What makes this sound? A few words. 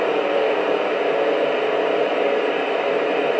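model train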